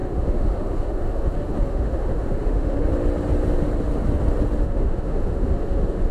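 Yamaha NMAX scooter cruising at highway speed: a heavy, steady rumble of wind on the microphone and road noise, with a faint steady hum from the scooter's single-cylinder engine underneath.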